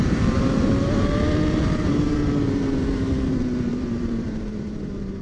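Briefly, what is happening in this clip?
Sport bike engine running at cruising revs under heavy wind noise.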